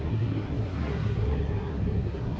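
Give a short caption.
Street traffic noise, a steady low rumble of vehicles on the road.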